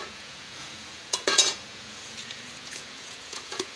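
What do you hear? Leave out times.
A plastic cup and loose parts being set into a stainless steel dough-kneader bowl: a few short knocks and clatters against the metal.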